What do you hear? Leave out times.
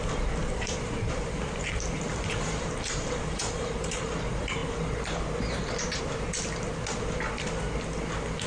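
Eating by hand from a steel plate: fingers mixing and scooping rice, giving scattered small clicks and wet sounds of food and chewing.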